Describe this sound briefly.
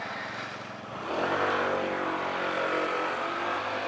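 Street traffic hiss.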